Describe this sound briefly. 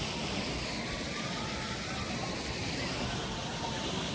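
Burst water main sending a tall jet of water high into the air, heard as a steady rushing hiss of spraying and falling water.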